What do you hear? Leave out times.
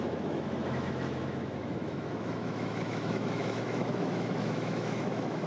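Armoured military vehicle's engine running steadily as it drives, heard from on top of the hull with wind noise on the microphone.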